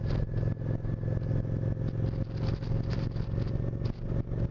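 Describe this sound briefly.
Cruiser motorcycle engine running steadily at cruising speed under the rider, with irregular rough bursts of wind noise on the microphone.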